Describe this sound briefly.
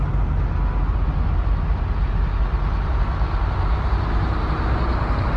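Several tractor diesel engines running steadily in a low rumble as a line of tractors drives past.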